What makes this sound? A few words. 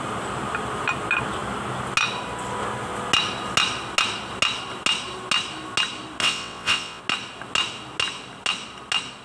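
hammer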